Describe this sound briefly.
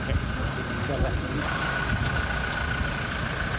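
A Toyota MPV's engine idling steadily.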